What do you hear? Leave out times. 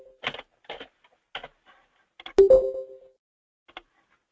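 Computer keyboard typing in quick bursts of key clicks as an address is entered into a form. Three louder knocks, each with a brief low ring, fall between the bursts.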